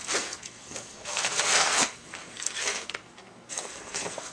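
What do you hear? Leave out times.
A cardboard shipping box being torn and cut open by hand.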